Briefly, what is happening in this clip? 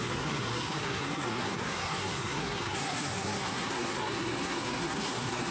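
Steady, loud noise of busy street traffic, a dense wash of passing vehicles with no single event standing out.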